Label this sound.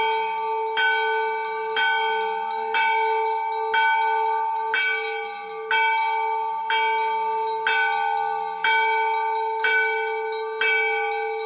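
temple bell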